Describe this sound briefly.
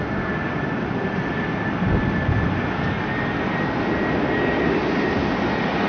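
Airbus A320-214's two CFM56-5 turbofan engines at approach power, flying low overhead on final approach: a high steady engine whine over a rushing jet noise that grows louder as the aircraft nears.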